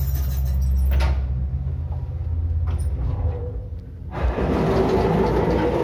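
1984 MLZ passenger lift: the car travels with a steady low hum that stops about four seconds in. After a knock, the car's automatic sliding doors open with a loud mechanical noise.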